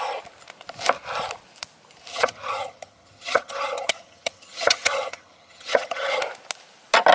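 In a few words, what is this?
cleaver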